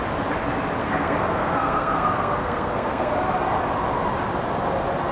A social-media inspired event designed to encourage those working to support the elderly or ill during the Covid-19 pandemic in March 2020. Someone suggested that, at 8.00pm on 27th March, everyone should show their appreciation by cheering or clapping from their windows. The suggestion went viral online, and this was the result. This was recorded from a back garden and I think most people were cheering from their front windows, so the sound isn’t as clear as it should be. Recorded on a Zoom H1n.